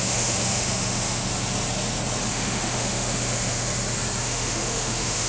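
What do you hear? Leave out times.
Pressure washer running: a steady motor hum under a continuous high hiss.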